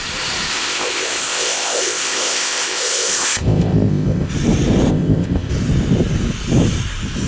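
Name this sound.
wind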